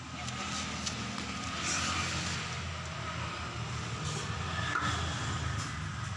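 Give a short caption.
A vehicle engine idling steadily.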